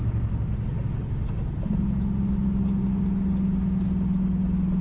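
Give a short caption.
Cummins ISX diesel engine of a 2008 Kenworth W900L heard from inside the cab while driving.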